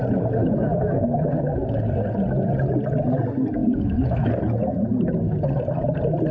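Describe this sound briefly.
A diver's exhaled air bubbles rushing and gurgling past the microphone underwater make a continuous low rumble.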